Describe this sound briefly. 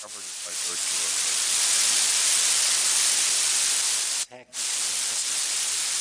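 Loud steady static hiss on the audio feed, cutting in and out abruptly.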